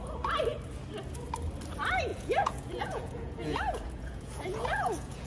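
About six short, high-pitched vocal calls, each sliding up and then down in pitch, over a steady low hum.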